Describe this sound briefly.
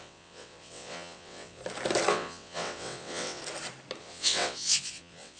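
Small cardboard box handled and turned over in the hands, its surfaces rubbing and scraping.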